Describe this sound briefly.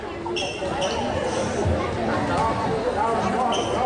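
A basketball bouncing on a gym's hardwood court amid players' and spectators' voices and shouts, in a large echoing gymnasium.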